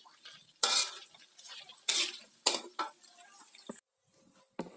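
Metal spatula clanking and scraping against a steel wok while stirring chicken livers and gizzards as they fry, with four sharp clanks over the first four seconds. After a sudden drop to quiet, a couple of knocks come just before the end.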